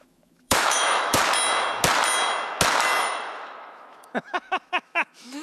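Four suppressed .22 LR pistol shots from a Volquartsen Scorpion, about two-thirds of a second apart, each met by the clang of a hit steel target. The ringing of the steel carries on and fades out over about a second and a half after the last shot.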